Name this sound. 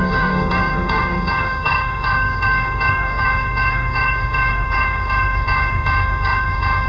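crossing bell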